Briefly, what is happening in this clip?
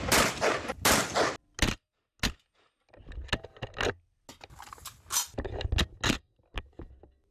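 Gunfire from AR-style scoped rifles: many sharp shots, fired in quick strings with short pauses between them.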